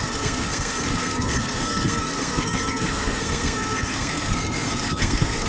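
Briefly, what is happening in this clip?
BMW M50/M52 inline-six idling, with light knocks at irregular moments over a steady high whine. This is the knock that is common on single-VANOS M50/M52 engines.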